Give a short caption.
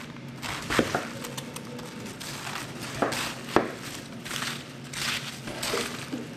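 Irregular knocks, clatter and crunching of food preparation in a commercial kitchen, with some louder strikes scattered through.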